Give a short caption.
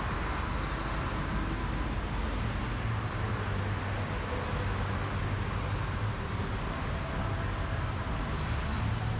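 Steady city street ambience: a continuous hum of road traffic with low rumble, unbroken and even in level.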